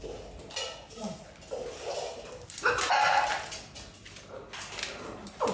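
A dog barking, with one loud bark about halfway through.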